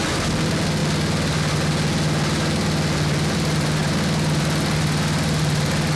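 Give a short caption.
1979 Toro 826 snowblower's 8 hp Briggs & Stratton single-cylinder four-stroke engine running steadily just after being started on partial choke.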